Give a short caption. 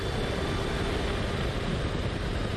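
Onboard sound of an Arrma Kraton 6S RC car driving fast on asphalt: steady wind and tyre noise on the car-mounted camera, with a thin whine from its brushless electric motor rising and falling in pitch as the throttle changes.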